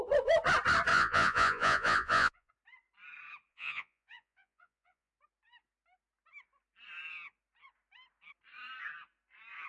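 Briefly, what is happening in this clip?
Chimpanzee calling.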